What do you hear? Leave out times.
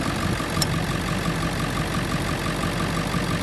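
Ford 7.3-litre Power Stroke V8 turbo-diesel idling steadily, heard close up in the open engine bay. It is a 209,000-mile engine that the seller describes as running great with no blow-by.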